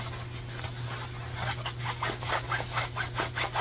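Fingers rubbing the puffy nylon upper of a slide sandal, which rustles faintly like raincoat fabric. The rustle comes in quick repeated strokes that begin about one and a half seconds in and grow louder toward the end.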